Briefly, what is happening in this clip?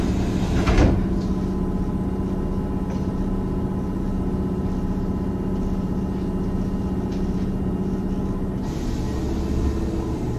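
Tobu 8000 series electric train's air system.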